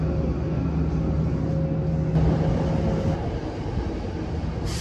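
Hankyu 2300 series electric train at the platform, a steady drone with a low hum. About three seconds in it gives way to quieter platform noise, with a brief hiss near the end.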